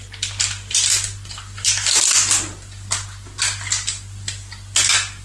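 Plastic quark tub being opened, its lid peeled back and crinkled, in short bouts of crackling rustle. The loudest comes about one and a half seconds in.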